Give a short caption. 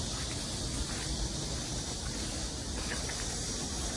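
Steady high hiss of a cicada chorus in the trees and hedges, with soft footsteps along a grass path and a low rumble underneath.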